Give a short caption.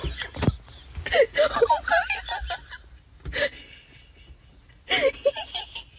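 A person laughing in several bursts.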